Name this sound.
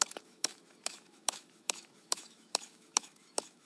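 pick mattock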